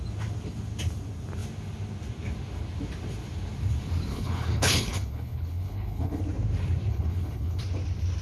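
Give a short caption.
Engine and road rumble heard from inside a moving minibus, steady and low.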